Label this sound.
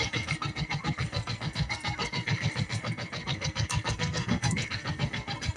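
boat engine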